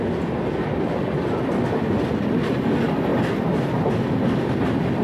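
Passenger train's sleeper coaches rolling past close by, a steady loud rumble of wheels on rail with a faint clickety-clack of wheels over rail joints, as the train picks up speed on departure.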